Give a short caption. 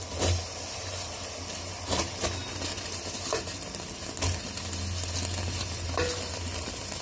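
Jaggery syrup boiling in a pan with a steady bubbling hiss as grated coconut goes in, broken by about six short sharp knocks against the pan.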